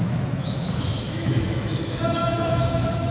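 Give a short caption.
Basketball game sound in a large gym: a ball bouncing on the hardwood court, with players' shouts and calls echoing in the hall.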